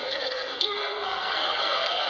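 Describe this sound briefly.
An audience of many overlapping voices talking and calling out at once in a hall.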